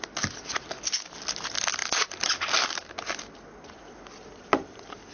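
Foil baseball-card pack wrapper being torn open and crinkled for about three seconds, followed by a single sharp click near the end.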